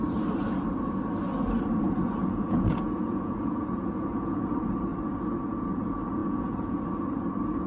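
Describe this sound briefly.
Steady road and tyre noise heard from inside a car's cabin while driving at highway speed, with a faint steady high hum. A few short sharp knocks come at irregular intervals.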